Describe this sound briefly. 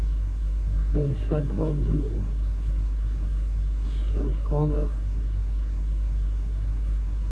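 Steady electrical hum with evenly spaced tones running throughout.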